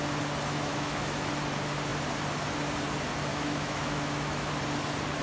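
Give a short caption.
Steady, loud industrial hum of steel-mill machinery beside a molten-steel ladle: a low drone under a wide hiss, with a higher tone that keeps cutting in and out.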